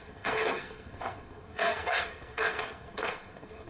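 A spatula scraping and knocking against a frying pan, with several irregular strokes, as dry gram flour (besan) is stirred and roasted in the pan.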